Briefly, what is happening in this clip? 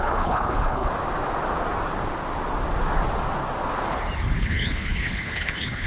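Outdoor night ambience.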